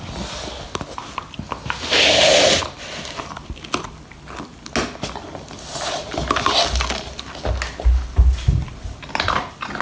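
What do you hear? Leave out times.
Border collie crunching and chewing a crumbly dog birthday cake, with irregular crunches and clicks of its teeth.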